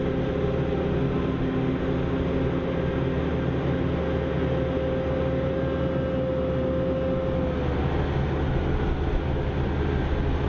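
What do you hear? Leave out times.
John Deere self-propelled forage harvester chopping maize: engine and chopping and blowing gear running under load with a steady, unchanging pitch.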